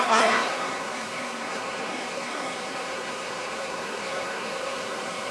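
Horn of an Alerce diesel railcar sounding a short blast just after the start, the second of a pair, then a steady even rushing noise with a faint hum as the railcar crosses the bridge.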